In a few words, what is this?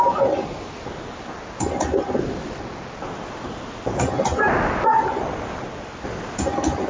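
mouse click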